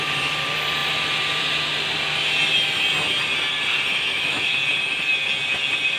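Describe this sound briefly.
Handheld angle grinder running continuously with its disc ground against metal: a steady, high-pitched grinding noise with the motor's whine under it.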